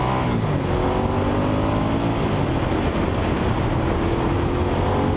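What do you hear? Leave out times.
Ducati Monster 1200's L-twin engine pulling hard through the gears: its pitch climbs under throttle and drops back at each upshift, over and over.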